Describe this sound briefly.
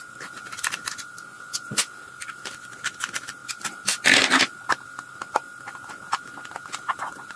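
Small clicks and scrapes of a Wahl Cordless Senior hair clipper being handled and taken apart by hand.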